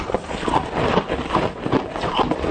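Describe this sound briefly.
Dense, continuous crunching and crackling of frozen ice being bitten and chewed close to the microphone: shaved ice and soft, airy foam ice, two eaters' chewing layered together.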